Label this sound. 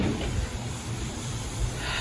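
thump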